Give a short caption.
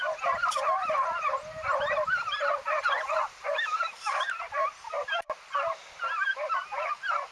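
A pack of beagles in full cry, many hounds giving tongue at once in a continuous chorus of baying, as they hunt a scent.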